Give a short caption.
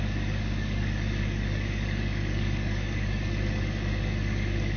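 Massey Ferguson GC1725 compact tractor's diesel engine running steadily at a constant speed.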